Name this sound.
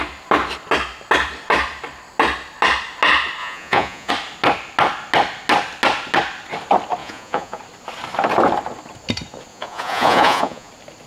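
wood strikes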